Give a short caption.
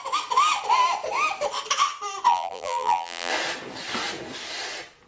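Two loud, noisy blows like an adult blowing their nose, after which a baby bursts into repeated belly laughs.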